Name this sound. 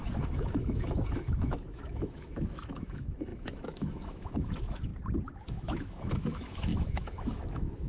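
wind and waves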